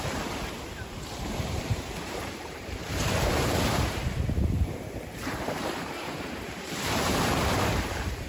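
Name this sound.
sea waves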